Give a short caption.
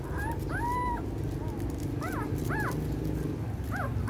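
Newborn puppies squeaking and whimpering as they nurse.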